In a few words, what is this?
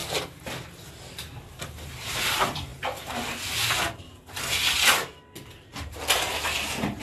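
plastering trowel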